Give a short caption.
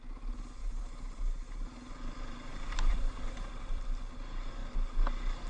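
KTM dirt bike's single-cylinder engine running at low revs with a fast, even firing pulse, under a low wind rumble on the microphone.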